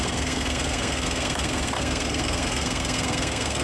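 An engine idling steadily, a low even rumble with a constant hum. Two short sharp clicks come about a second and a half and two seconds in.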